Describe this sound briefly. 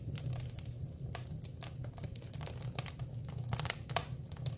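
Hinoki cypress wood burning, crackling and popping in irregular snaps over a low steady rumble.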